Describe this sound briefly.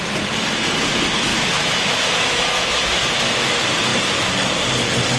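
HO-scale model trains running on the layout's track.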